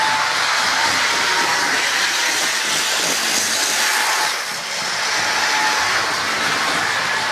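Model electric trains running on the layout's track: a steady whirring motor and wheel noise with a faint whine, as one train passes close by about halfway through.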